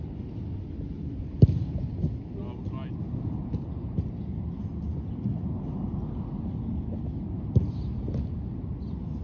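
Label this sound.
football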